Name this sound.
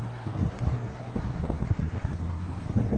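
wind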